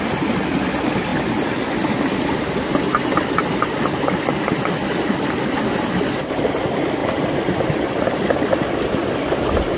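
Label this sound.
kitchen knife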